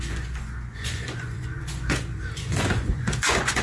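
Handling noise as a metal hood ornament is picked up and moved: a few sharp knocks and clicks, the loudest in the last second, over a low steady hum.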